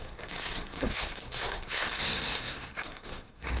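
Foil wrapper of a trading-card pack being torn open and crinkled by hand, with sharp tearing peaks about a second and two seconds in.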